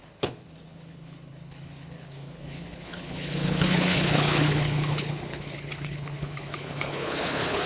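Two sharp knocks near the start. Then a motor vehicle passes close by: its engine hum swells to a peak about halfway and fades, with light clinks of a metal spoon against a plastic cup.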